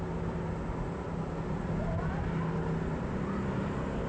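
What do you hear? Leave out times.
Low engine rumble with a steady hum, as a vehicle passes.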